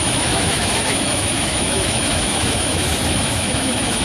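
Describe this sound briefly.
Steady heavy roar of a large waterfall in full monsoon flow: a dense, even rush of falling water, deepest in the low rumble.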